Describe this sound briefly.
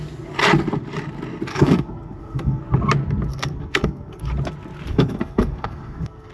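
A string of irregular knocks and clicks.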